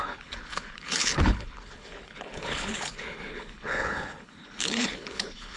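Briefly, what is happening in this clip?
A climber working up a rope with a frog ascending system.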